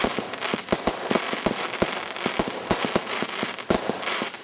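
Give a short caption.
Total Turmoil single-ignition firework barrage cake firing: a dense, unbroken run of launches and bursts, with sharp bangs over continuous crackling.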